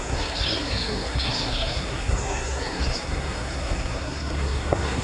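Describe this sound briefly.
Songbirds chirping and trilling in woodland: many short, high calls over a steady low rumble of outdoor background noise.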